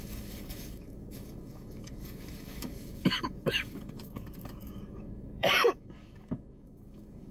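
A woman coughing hard: two coughs about three seconds in, then a louder double cough about two seconds later, as she clears food caught in her throat while eating.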